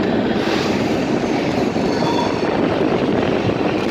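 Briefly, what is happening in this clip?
Steady outdoor rumble of a freight train rolling across a railway trestle, blended with street traffic.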